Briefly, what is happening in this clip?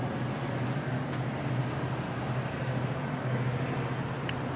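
Insects chirring in a steady high-pitched chorus, over an even rushing noise and a low steady hum.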